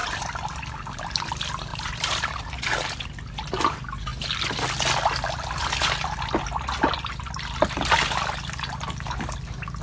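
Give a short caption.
Water pouring, trickling and splashing in irregular spurts as a small dog is bathed over a plastic basin.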